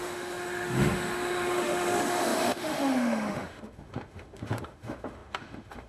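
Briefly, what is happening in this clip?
Vacuum cleaner running steadily with a whine, sucking debris out of a car's front oil cooler.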